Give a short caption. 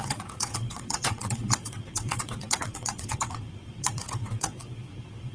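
Typing on a computer keyboard: faint, irregular key clicks with a few short pauses.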